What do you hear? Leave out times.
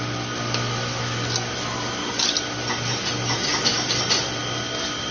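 Steady electric hum of an industrial sewing machine's motor, with scattered light clicks and taps as the fabric and piping are handled at the needle.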